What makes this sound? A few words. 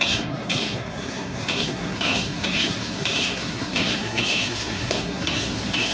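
wok stir-frying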